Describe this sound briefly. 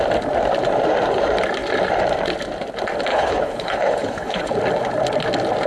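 Underwater noise heard through a camera's waterproof housing.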